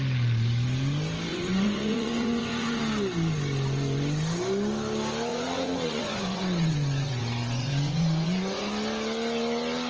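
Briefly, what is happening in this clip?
Jeep Cherokee's engine revving hard and easing off again and again.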